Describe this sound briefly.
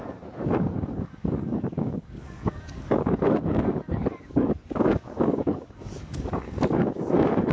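A horse cantering a show-jumping course on a sand arena.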